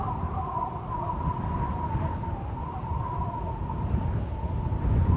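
Strong wind howling: a wavering whistle at a nearly steady pitch over a low, gusty rumble, with a stronger gust about five seconds in.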